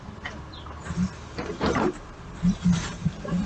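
Low male voices murmuring: short low hums and a breathy sound, with a longer 'mm' near the end.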